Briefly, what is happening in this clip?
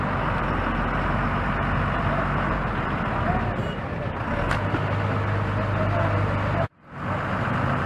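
Roadside traffic with motorcycle and truck engines running under the murmur of many people talking.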